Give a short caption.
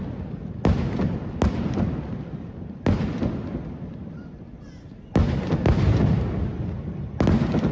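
Kerala temple fireworks (vedikkettu) going off: aerial shells bursting in sharp bangs, about a dozen at uneven intervals, with rumbling echoes and crackle between them.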